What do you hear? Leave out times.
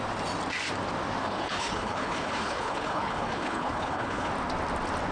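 Steady sizzling hiss of a ribeye steak cooking over an oak-ember fire.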